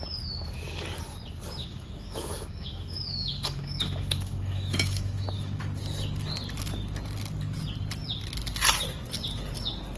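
Crunching bites of crisp crackers, with spoon and dish clinks now and then. Small birds chirp over and over throughout, in short falling chirps.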